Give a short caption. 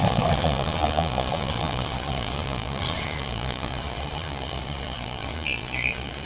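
Passing train rumbling.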